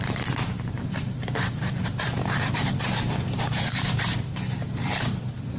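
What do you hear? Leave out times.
Origami paper being folded and creased by hand: irregular crinkles, rustles and sharp crackles of stiff paper, with a faint steady low hum underneath.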